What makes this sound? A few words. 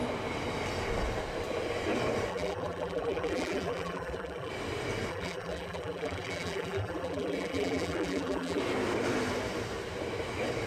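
freight train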